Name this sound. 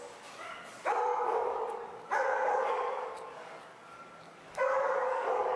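dog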